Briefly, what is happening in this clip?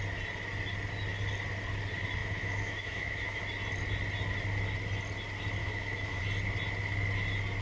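A dense chorus of frogs calling at night: a steady high-pitched trill.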